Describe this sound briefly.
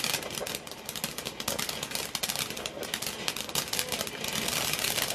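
Ground firework fountain burning, a steady hiss of spraying sparks packed with dense crackling.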